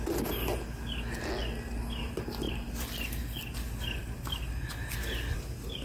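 A small bird chirping faintly and repeatedly, a steady run of short high notes a few times a second, with a few soft knocks of handling underneath.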